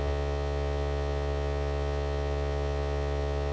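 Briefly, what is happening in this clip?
Low, unchanging electrical hum made of several steady tones, with no other sound over it.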